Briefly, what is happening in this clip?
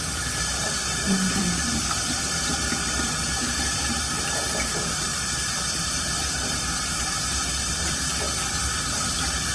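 Bathroom sink tap running, a steady rush of water into the basin.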